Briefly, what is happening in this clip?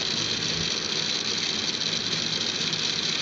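Electric jug blender switching on a moment in and running steadily, its motor giving a high-pitched whine as it purées cooked phalsa berries with water.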